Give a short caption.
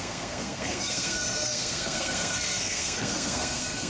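Freight train of autorack car carriers rolling past at a level crossing: a steady rumble and clatter of steel wheels over the rails.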